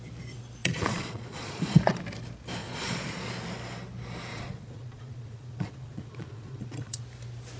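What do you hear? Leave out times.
Handling noise at a metal table lamp: light clicks, metallic rattles and rustling, with one sharp click late on the loudest.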